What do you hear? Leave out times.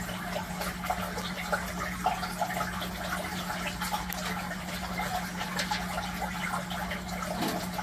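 Water in an aquarium trickling and dripping steadily over a steady low hum, with scattered small clicks.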